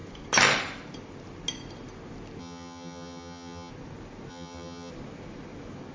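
Metal cutlery against a ceramic plate: one loud clatter about half a second in, then a lighter, ringing clink a second later.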